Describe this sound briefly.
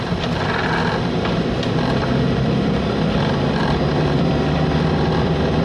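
Vehicle driving along a paved road.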